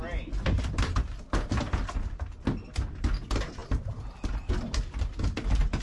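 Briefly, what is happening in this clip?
Indistinct voices talking aboard a fishing boat, over a heavy, uneven rumble of wind buffeting the microphone, with many sharp knocks and clatters of handling on the fibreglass deck.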